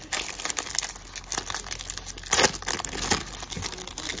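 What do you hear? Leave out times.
Clear plastic snack-cake wrapper crinkling and tearing as it is picked at and peeled open by hand, with an irregular run of crackles and a few louder snaps.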